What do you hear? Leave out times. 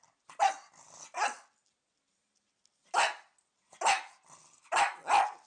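A pug barking in short, loud barks, about eight of them in two bunches after a quiet start.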